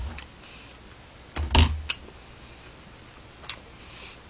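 Knocks and clicks of things handled on a desk close to the microphone, with one heavy thump just under two seconds in and a few sharp single clicks after it.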